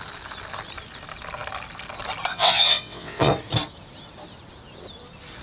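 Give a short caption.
Coffee poured in a thin stream from a small long-handled Turkish coffee pot (cezve) into a paper cup, with a spoon clinking against the pot.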